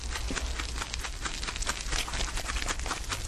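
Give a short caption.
Domestic rabbits chewing fresh grass blades close up: a rapid, continuous run of crisp crunching clicks, over a steady low rumble.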